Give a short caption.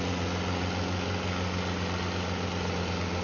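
Mahindra Arjun Ultra-1 555 DI tractor's diesel engine running hard and steady under heavy load in a tractor tug-of-war pull against another tractor coupled to it.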